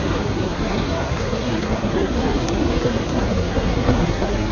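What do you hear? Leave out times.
Steady low rushing noise of wind buffeting the microphone over the water sounds of a kayak being paddled.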